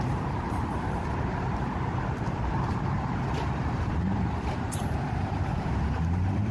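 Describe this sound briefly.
Road traffic on a busy multi-lane street: cars passing with a steady rush of engine and tyre noise.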